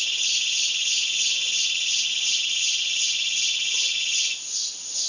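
Loud chorus of insects: a steady high shrill with a lower shrill under it that cuts off near the end, and a pulsing trill repeating a few times a second.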